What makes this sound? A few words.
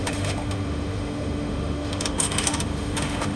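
vending machine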